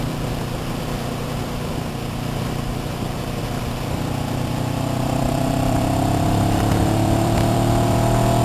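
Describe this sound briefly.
Sport motorcycle engine under way, with wind noise over the handlebar microphone.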